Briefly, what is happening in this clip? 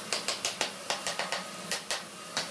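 Wooden mallet knocking on a hardwood cabinet door frame to drive its glued joints home.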